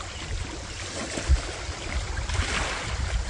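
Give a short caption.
Small lake waves lapping and splashing against a rocky shore, with wind rumbling on the microphone.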